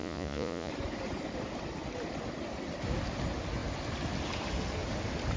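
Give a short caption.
Fast mountain river rushing through whitewater rapids, a steady roar of moving water, with low rumbles of wind on the microphone.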